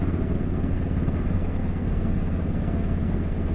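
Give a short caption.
Motorcycle engine running steadily at an even speed: a low drone with no revving, unchanged throughout.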